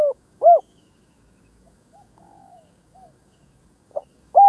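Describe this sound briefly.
Caged decoy spotted dove cooing.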